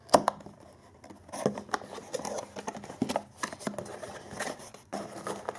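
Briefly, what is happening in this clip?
Cardboard product box being opened and handled: scattered taps, scrapes and clicks of paperboard as the lid flap is lifted and the inner tray is taken out.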